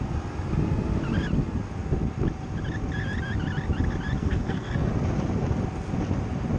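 Kymco Agility 50cc scooter under way, its engine a steady drone beneath heavy wind buffeting on the chest-mounted microphone. From about half a second in to four and a half seconds in, a bird sings a quick run of chirping notes over it.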